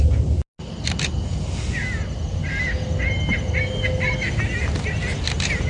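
A bird calling a run of about eight short, repeated notes over steady outdoor background noise, with a couple of sharp clicks.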